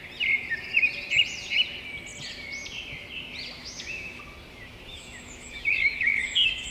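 Eurasian bullfinch fledgling begging to be fed by an adult male: rapid, repeated high chirps, coming in thicker, louder runs near the start and again near the end.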